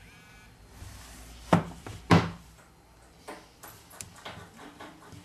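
Handling knocks from a smartphone on a desk: two loud knocks about one and a half seconds in, then a run of small, light clicks as a SIM ejector pin is worked into the phone's SIM tray slot.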